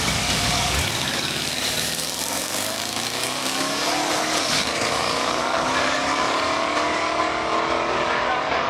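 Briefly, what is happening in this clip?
C4 Corvette drag car launching and running a pass at wide-open throttle.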